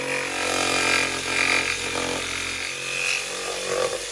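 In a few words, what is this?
jigsaw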